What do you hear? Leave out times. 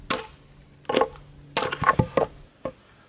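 A hatchet striking into the split of a green tan oak log.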